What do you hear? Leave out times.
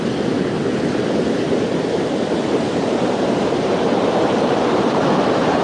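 Ocean surf breaking and washing up onto a sandy beach.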